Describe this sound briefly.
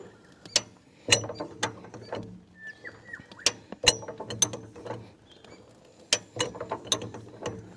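High-lift jack being pumped.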